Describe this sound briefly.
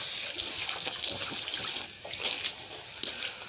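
Hands mixing rice with curry gravy on plates while eating, heard faintly as soft, wet squishing with scattered small clicks.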